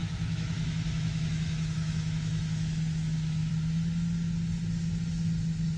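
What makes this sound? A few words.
tractor engine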